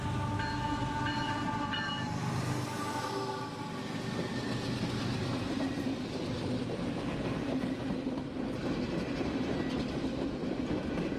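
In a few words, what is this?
freight train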